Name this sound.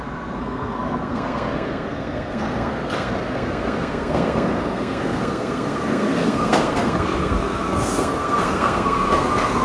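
subway train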